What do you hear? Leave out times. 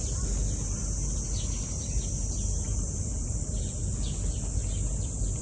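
A steady high-pitched insect chorus, with frequent short bird chirps over it and a low outdoor rumble underneath.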